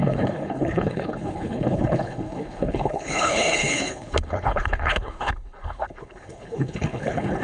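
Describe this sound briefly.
Scuba diver breathing through a regulator underwater.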